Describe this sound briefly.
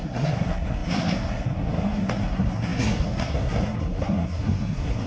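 R62A subway train on the 7 line running at speed, heard from inside the car: a steady rumble of wheels on rail broken by several sharp clacks from the track.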